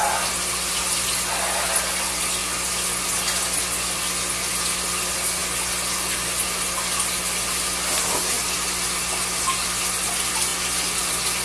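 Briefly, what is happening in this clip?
Steady running-water trickle with a constant low hum, from the aquarium's water circulation running. A few faint, brief sounds break in now and then.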